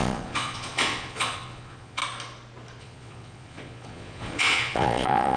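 Interior panel door being handled and swung: a run of sharp clicks and knocks, then a louder rub with a short squeak about four and a half seconds in.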